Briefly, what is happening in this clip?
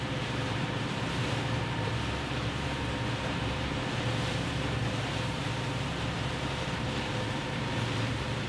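A motorboat's engine running steadily under way.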